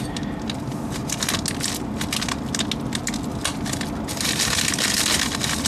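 Shiny black plastic parts bag crinkling and rustling as it is handled and opened. The crackles are scattered at first and grow denser about halfway through, with one sharper click about three and a half seconds in.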